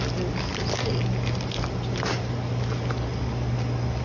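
Plastic-wrapped grocery packets rustling and knocking as they are handled in a wire shopping cart, with a sharp click about two seconds in, over a steady low hum.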